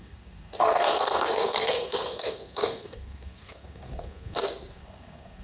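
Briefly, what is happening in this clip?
Plastic cage-ball cat toy rattling as it rolls on a hard floor.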